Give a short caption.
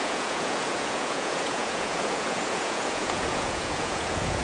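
Fast, shallow river water rushing over stones in a broken, streamy run, a steady wash of noise.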